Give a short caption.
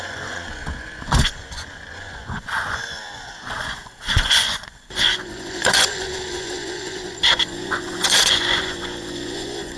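1984 Suzuki TS185's single-cylinder two-stroke engine running, its revs rising and falling, broken by several sharp loud knocks.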